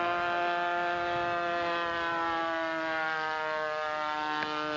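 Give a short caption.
Radio-control model airplane engine running hard in flight, a steady, high-pitched buzz.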